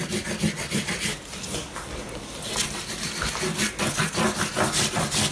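Oil pastel scraped back and forth across drawing paper in quick hatching strokes, a dry scratchy rubbing, the strokes coming faster, about three or four a second, in the second half.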